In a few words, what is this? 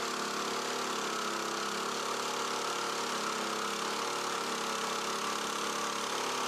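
band sawmill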